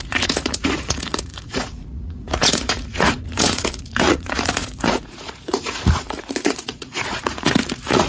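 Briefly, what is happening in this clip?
Thick, fluffy clay-based slime mixed with coated jelly being stretched, folded and pressed by hand, giving a dense run of crackling sizzles and small pops from the air worked into it.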